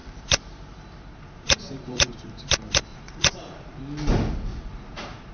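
Six sharp, unevenly spaced clicks of a stylus tapping a tablet screen while writing by hand, followed about four seconds in by a short breathy voice sound.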